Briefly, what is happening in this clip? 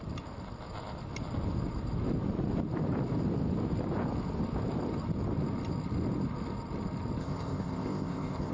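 Wind buffeting a handlebar-mounted GoPro Hero 2's microphone with road and tyre rumble from a bicycle riding along a paved road.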